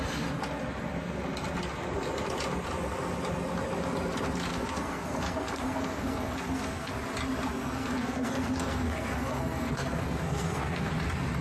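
H0-scale model train, a BR 211 diesel pushing its coaches, running along the track: a steady small-motor hum with scattered light clicks.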